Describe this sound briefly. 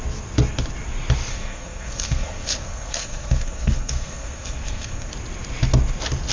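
MoYu Meilong 10x10x10 cube being turned one-handed during edge pairing.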